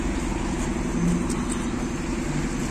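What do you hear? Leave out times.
Steady low rumble of a city bus engine running at the stop, with street traffic behind it.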